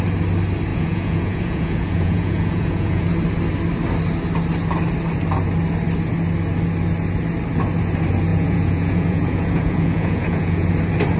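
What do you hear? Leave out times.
A heavy construction machine's diesel engine running at a constant speed, a loud, steady low hum that does not rise or fall.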